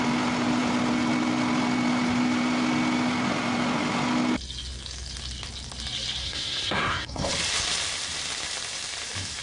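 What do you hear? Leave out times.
A few handling clicks and knocks.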